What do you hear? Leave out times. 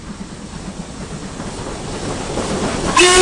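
Double-headed steam train approaching, its sound growing steadily louder.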